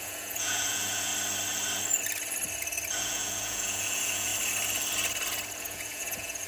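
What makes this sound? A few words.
milling machine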